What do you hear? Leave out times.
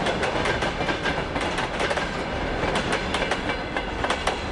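Freight wagons (gondolas and grain hoppers) rolling past, their wheelsets clattering over the rail joints in a fast, continuous clickety-clack over a heavy rumble, with a thin steady ringing tone above.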